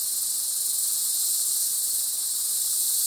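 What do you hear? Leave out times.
Steady, high-pitched insect chorus, an unbroken shrill drone that holds an even level throughout.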